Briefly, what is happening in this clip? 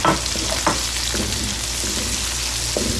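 Sliced red onions and minced garlic sizzling in hot oil in a wok.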